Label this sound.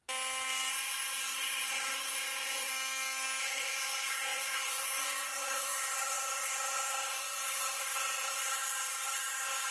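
sander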